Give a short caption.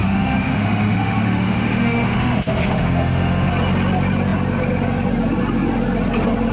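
Farm tractor's diesel engine running steadily while it drives, heard from the driver's seat.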